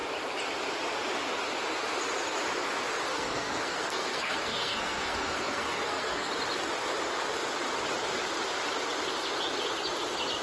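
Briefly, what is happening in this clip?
Steady outdoor background noise in open country.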